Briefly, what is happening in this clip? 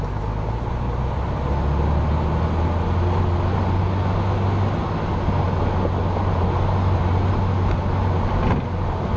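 A Jeep driving, heard from its hood: a steady drone of engine and road noise, with deep engine tones that shift in pitch as the throttle changes.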